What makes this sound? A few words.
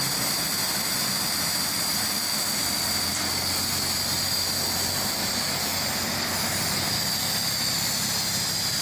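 truck engine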